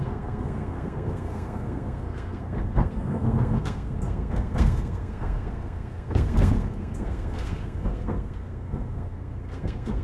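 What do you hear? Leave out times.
Interior running sound of a Hakodate City Tram 3000 series car with Toyo GTO VVVF inverter control: a steady low rumble of wheels on rail with frequent knocks from the track.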